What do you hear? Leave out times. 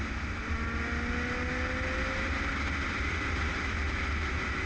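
Sport motorcycle engine heard on board while riding, with loud wind noise on the microphone.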